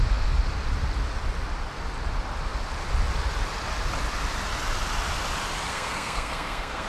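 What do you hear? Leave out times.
A large vehicle passing by.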